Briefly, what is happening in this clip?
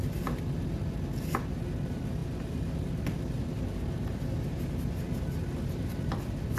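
Chef's knife slicing an onion on a plastic cutting board: scattered sharp knocks of the blade on the board, unevenly spaced, over a steady low rumble in the background.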